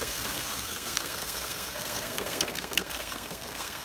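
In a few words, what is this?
leaves rustling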